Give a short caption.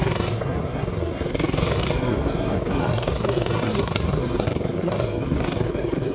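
Minibike engine running steadily as the bike is ridden, with short hissy bursts of noise several times.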